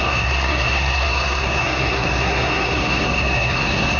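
Mister Twister Electric Fisherman electric fillet knife running steadily with a high whine as its blades slice a trout fillet off along the backbone. It is switched off near the end.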